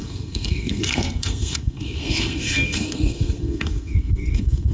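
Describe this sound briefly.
Dry split kindling sticks clicking and knocking together as a stick is laid onto a small tinder fire, over a low rumble of wind on the microphone.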